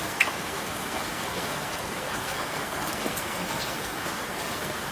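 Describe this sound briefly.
Steady heavy rainfall, a dense even hiss of drops with scattered sharper ticks.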